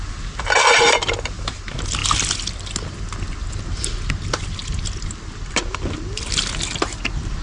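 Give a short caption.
Water trickling from a plastic jug over green peppers and carrots as they are rinsed over a metal tray, with scattered splashes and small knocks of vegetables against tray and pan.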